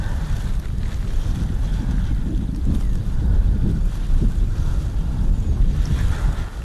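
Wind buffeting the microphone: a low, uneven rumble that swells and eases.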